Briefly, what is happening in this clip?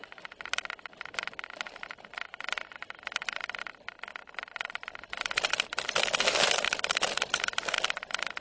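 Cyclocross bike ridden hard over bumpy grass, heard from a seat-mounted camera: a continuous rattling clatter of the bike and mount over rough ground, with tyre and drivetrain noise.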